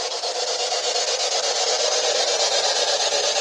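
Steady hiss of radio static, finely and evenly chopped, from a ghost-hunting spirit box sweeping through stations.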